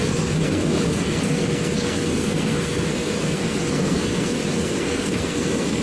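Thunder rolling as a steady low rumble during a thunderstorm, with rain falling and faint scattered drop ticks.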